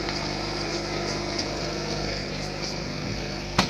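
Vintage wooden Lisbon tram in motion, heard from inside the carriage: a steady hum from the motor and running gear, with one sharp knock near the end.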